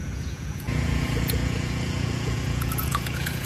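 Steady low outdoor rumble that turns louder and fuller about a third of the way in, with a few short, crisp clicks near the end.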